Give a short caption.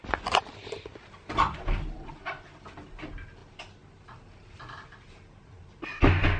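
Cupboard doors and a door opening and closing.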